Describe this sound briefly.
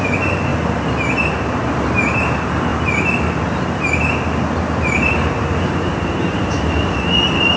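A bird calling outdoors at dusk.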